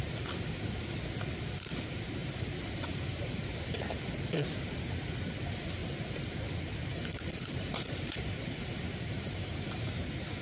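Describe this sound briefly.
Insects chirping in repeated high-pitched bouts, with scattered sharp clicks and knocks throughout.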